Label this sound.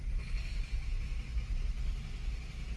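car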